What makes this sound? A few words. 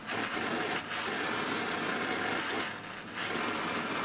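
cutting torch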